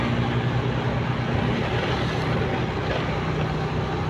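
Motorcycle engine running steadily at cruising speed, with a rushing wind and road noise over it.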